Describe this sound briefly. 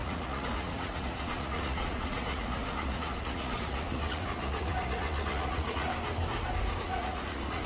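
Golden retriever panting as it walks on a running treadmill, over the steady rumble of the treadmill belt and motor.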